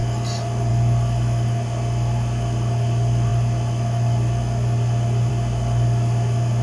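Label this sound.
hum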